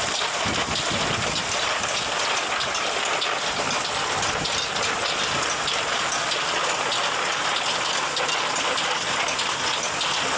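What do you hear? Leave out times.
Automatic ultrasonic vial-washing machine running steadily: a constant mechanical noise and hiss, dotted with many small, rapid clicks.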